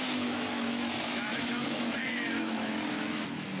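Race cars' engines running hard as the field circles the track, a loud steady drone that sags slightly in pitch near the end.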